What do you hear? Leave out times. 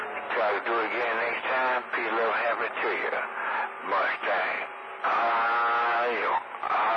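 Voices talking over CB radio channel 28, long-distance skip heard through the receiver's speaker, thin and narrow-sounding.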